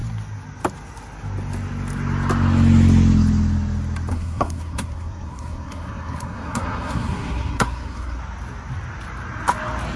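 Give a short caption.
Split firewood knocking and clacking as pieces are picked from a stack and set by hand into a wooden bundling frame, in irregular sharp knocks.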